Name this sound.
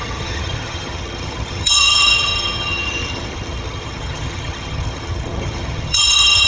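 bell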